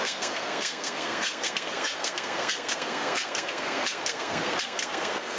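Strong wind buffeting the microphone: a steady rushing noise broken by many short crackles.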